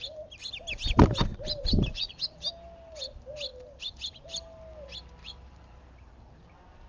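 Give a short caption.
Small songbirds at a seed feeder, house finches and sparrows, chirping in rapid high runs, with a few short groups of lower arched call notes. Several sudden louder knocks or flutters break in.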